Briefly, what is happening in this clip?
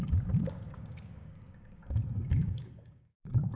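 Underwater noise picked up by a GoPro hanging on a fishing rig near the seabed.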